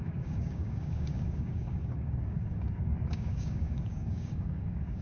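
Cabin noise of a Toyota Mark II (X100) automatic driving slowly in Drive: a steady low rumble of engine and road at around 1,500 rpm.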